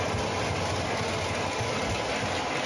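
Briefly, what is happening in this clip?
O scale model subway train running on the layout's track: an even rolling rumble of wheels and motors with fine clicking over the rail joints and a faint steady whine.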